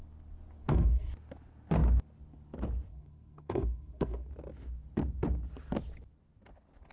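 A series of separate thuds and knocks: two heavy, deep thuds a little over a second apart, then lighter knocks and two sharp clacks, stopping about six seconds in.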